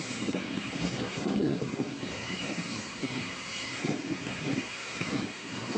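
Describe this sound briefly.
Fendt 514 tractor's engine running steadily while it pulls a McHale round baler along a grass windrow, an uneven low rumble with a faint steady whine above it.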